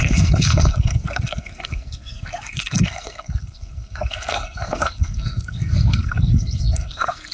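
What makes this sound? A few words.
water sloshing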